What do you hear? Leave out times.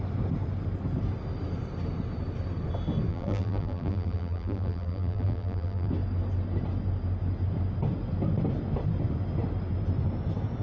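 Diesel-hauled express train running along the track, heard from inside a passenger coach.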